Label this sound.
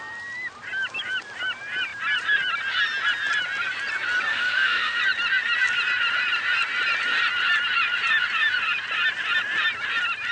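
bird flock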